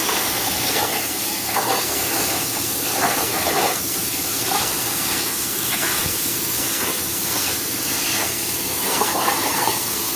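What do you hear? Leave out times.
CNC plasma cutter cutting sheet steel: a steady, loud hissing rush from the plasma arc and its air jet, with a low steady hum beneath.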